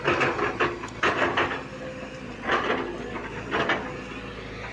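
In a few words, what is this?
reversing alarm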